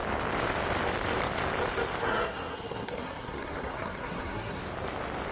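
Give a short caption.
A car driving on a wet road, with a steady rush of tyre and rain noise.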